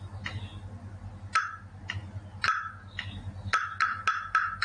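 Wooden tick-tock block (kayu tiktok) struck in a simple rhythm exercise: two single knocks about a second apart, then a quick run of five knocks near the end. Softer clicks between them keep the beat through the rests.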